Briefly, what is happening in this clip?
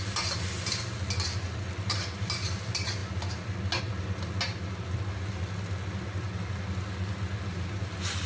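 Metal spatula scraping and clicking against a wok as tomatoes and scrambled eggs sizzle in oil.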